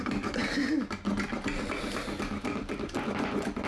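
Utility knife blade punching and levering around the lid of a metal food tin, a run of sharp metal clicks and scrapes, several a second.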